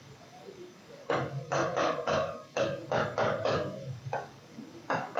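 Marker pen writing on a whiteboard: about ten short, scratchy strokes in quick succession, starting about a second in.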